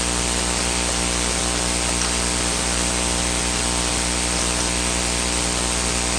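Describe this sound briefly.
Steady electrical mains hum with its overtones, a faint high-pitched whine and a background hiss. A few faint small clicks come from a small tool prying at the bulb's circuit board.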